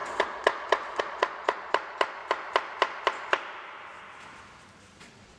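Chef's knife chopping raw potato on a plastic cutting board in quick, even strokes, about four a second, slicing it into thin 3.2 mm pieces for a paysanne cut. The chopping stops about three and a half seconds in, and only a few faint taps follow.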